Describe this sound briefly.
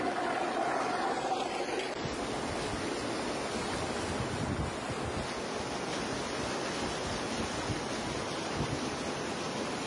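Muddy flash-flood water rushing past in a steady, loud flow, from runoff after torrential rain.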